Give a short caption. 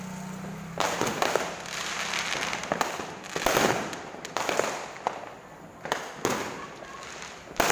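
Aerial fireworks going off all around.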